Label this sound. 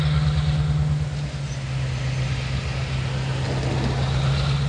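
diesel locomotive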